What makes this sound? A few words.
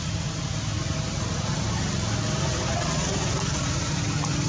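rain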